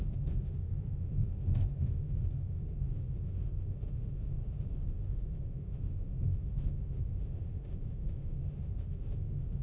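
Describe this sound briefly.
Car driving slowly, heard from inside the cabin: a steady low road and engine rumble with a few faint clicks.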